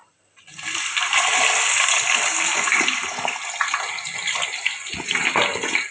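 Sliced onions and green chillies dropped into hot oil and whole spices in an aluminium pressure cooker, setting off a loud sizzle about half a second in that slowly dies down. There are a couple of light knocks near the end.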